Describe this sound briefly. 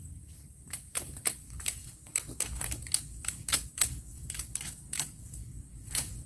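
Sharp cracks and snaps as thin woody stems in a thicket are hacked and broken off, with leaves and branches rustling. A few single loud cracks come first.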